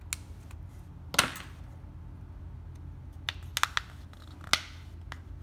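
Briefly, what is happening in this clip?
Samsung Galaxy A12's plastic back cover being pried off by hand: a scattered series of sharp plastic clicks and snaps as its clips let go.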